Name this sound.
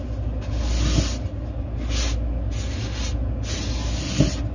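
rubbing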